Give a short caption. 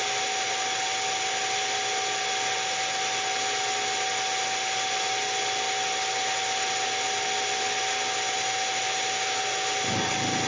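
Harbor Freight mini mill's spindle motor running with a steady whine.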